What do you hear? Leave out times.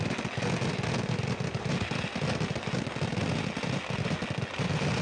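Kerala temple-festival fireworks (vedikettu) in full barrage: a dense, unbroken volley of cracker bursts firing rapidly and continuously.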